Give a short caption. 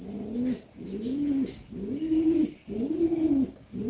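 Domestic racing pigeon cooing: a run of about six low, rising-and-falling coos that grow louder one after another.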